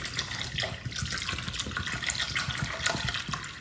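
Water poured in a thin, steady stream from a plastic gallon jug into a bowl that already holds water and sea moss, splashing quietly.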